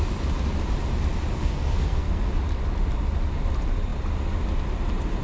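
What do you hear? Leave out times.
Car driving on a wet dirt road, heard from inside the cabin: a steady low rumble of engine and tyres.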